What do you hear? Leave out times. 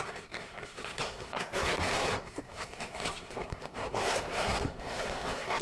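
Cardboard box packaging being handled and opened by hand: irregular scraping, rustling and tearing as flaps and sleeves are pulled apart, with sharp taps and knocks of cardboard in between.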